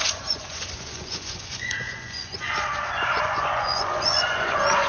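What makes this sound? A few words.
beagle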